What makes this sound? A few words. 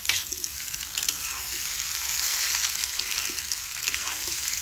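frying rice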